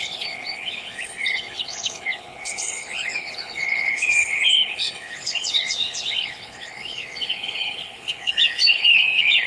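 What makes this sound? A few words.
birds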